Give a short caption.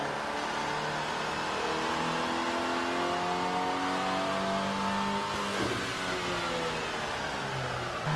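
Chevrolet Equinox 2.4-litre four-cylinder engine pulling under load on a chassis dyno, in two runs.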